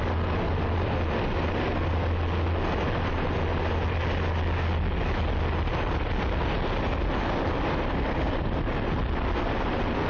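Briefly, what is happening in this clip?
Jet engines of a Boeing 747-200F freighter running: a loud, steady rush with a low hum under it.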